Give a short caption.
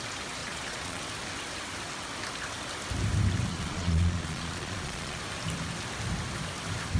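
Steady rain falling on garden plants and grass, an even hiss throughout.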